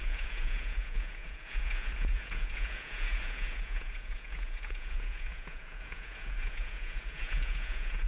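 Fast downhill mountain-bike descent heard from a helmet-mounted camera: wind buffeting the microphone in a heavy, pulsing rumble, over the hiss of tyres on rock and gravel and scattered knocks and rattles as the bike hits bumps.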